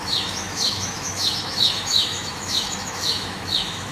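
A small bird chirping over and over: short, high chirps that slide downward, about two a second.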